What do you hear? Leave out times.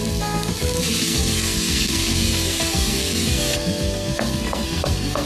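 Chopped onion and ground beef sizzling in oil in a steel frying pan, stirred and scraped with cooking chopsticks and a wooden spatula.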